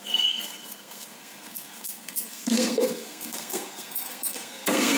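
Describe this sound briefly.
Electric mixer grinder (mixie) grinding lentils with green chillies, onion and curry leaves into a coarse garelu batter.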